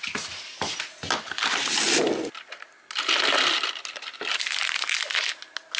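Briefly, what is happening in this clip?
Plastic shop bag crinkling and rustling in a string of bursts as it is handled.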